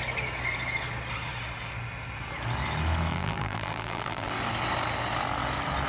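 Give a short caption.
Radio-controlled toy construction machines running.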